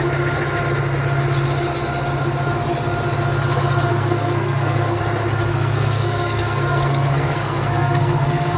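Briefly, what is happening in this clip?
Two CC 205 diesel-electric locomotives in double traction hauling a long coal train, their engines droning steadily and growing louder as the train approaches.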